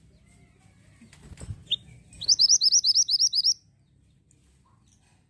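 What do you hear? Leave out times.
Caged minivet (mantenan) singing.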